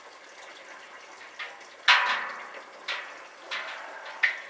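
Sharp clanks and clinks of utensils against a metal brewing pot, five in about three seconds with the second the loudest, over faint running liquid.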